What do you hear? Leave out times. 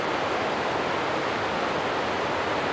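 Steady rush of cascading white water from a mountain creek and waterfall.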